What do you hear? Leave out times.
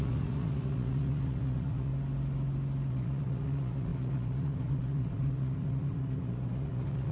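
Helicopter heard from inside the cabin.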